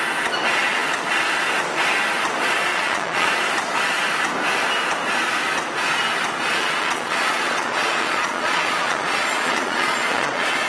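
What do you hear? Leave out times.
Paper edge protector production line running: a steady mechanical clatter of rollers and drives with a regular clicking rhythm.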